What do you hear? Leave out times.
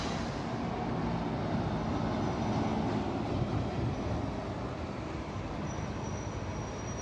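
City street traffic dominated by buses running and passing, a steady dense rumble.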